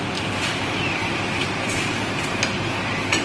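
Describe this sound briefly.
Steady low hum of commercial kitchen ventilation, with a few faint clicks on top.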